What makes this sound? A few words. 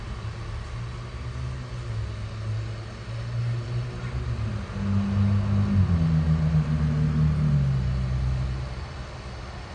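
rumble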